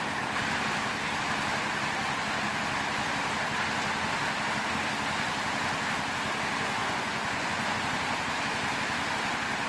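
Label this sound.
rain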